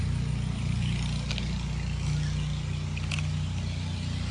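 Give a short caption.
A cat crunching dry kibble.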